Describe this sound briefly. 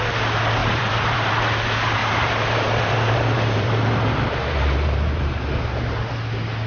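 Small open motorboat running fast: a steady low engine drone under the rush of water along the hull and wind buffeting the microphone.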